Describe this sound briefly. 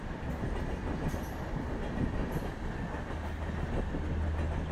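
Coaches of an electric-hauled Indian express train rolling past at speed, wheels clattering over rail joints with a steady rumble.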